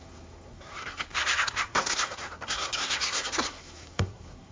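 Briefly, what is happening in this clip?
Nozzle of a plastic liquid-glue bottle scraping across cardstock in two long rasping stretches as glue is laid down in lines.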